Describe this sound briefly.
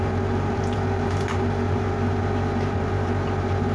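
Eating by hand: fingers squeezing and mixing rice with chili-sauced fish on a plate, and chewing, heard as scattered soft wet clicks and squishes over a steady background hum.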